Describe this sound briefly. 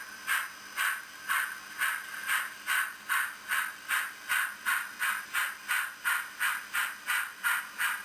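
H0n3 model steam locomotive's sound decoder chuffing through its small speaker, each chuff a short hiss.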